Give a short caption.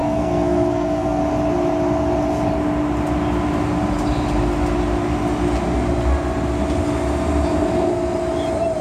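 MTR M-Train electric multiple unit running out of a station into a tunnel, heard from inside the car.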